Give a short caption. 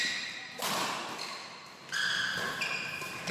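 Badminton rally.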